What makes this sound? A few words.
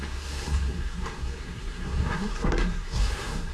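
knock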